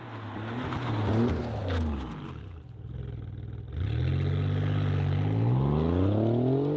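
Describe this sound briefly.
Alfa Romeo Giulia Quadrifoglio's twin-turbo V6 through a Pogea Racing exhaust.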